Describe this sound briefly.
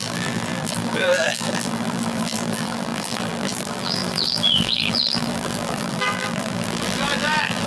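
A group of people whooping and shrieking in short high-pitched bursts.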